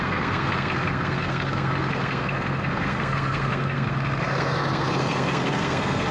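A vehicle engine idling steadily, with a fast, even light ticking over the low hum.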